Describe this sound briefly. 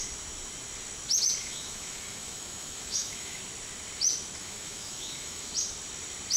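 Outdoor insect drone, a steady high-pitched hum.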